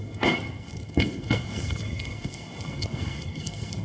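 Three short, sharp knocks: one about half a second in, then two close together about a second later, over a faint low hum.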